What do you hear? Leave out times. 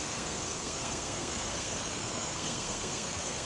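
Steady moderate rain falling, an even rushing noise with no let-up.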